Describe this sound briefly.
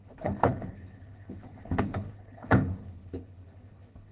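Front-loading washing machine on a wash cycle: a steady low motor hum with irregular knocks and thuds, about nine of them, as a zip-tied bag of plastic pieces tumbles against the drum.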